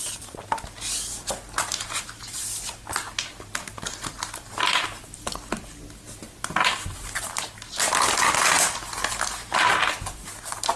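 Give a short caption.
A deck of tarot cards being shuffled by hand.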